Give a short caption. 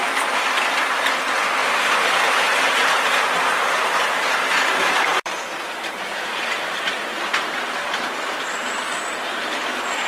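OO gauge model train of tank wagons and a brake van rolling along the track, a steady clattering of small wheels on rails.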